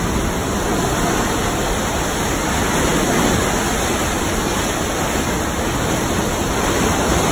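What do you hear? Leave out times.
Ocean waves.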